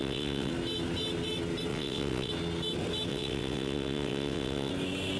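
Motorcycle engines running, their pitch rising slowly, with a quick run of short high-pitched beeps between about a half and three and a half seconds in.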